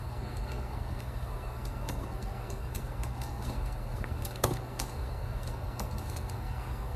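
Keystrokes on a computer keyboard as code is typed: a few scattered taps with pauses between them, over a steady low hum.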